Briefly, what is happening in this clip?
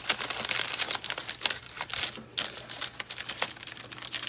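Clear plastic packaging crinkling and crackling in irregular bursts as it is handled.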